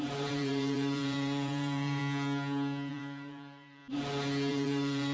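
Ice hockey arena goal horn: a low-pitched, ship-like horn sounds two long blasts. The first fades out over its last second, and the second starts about four seconds in.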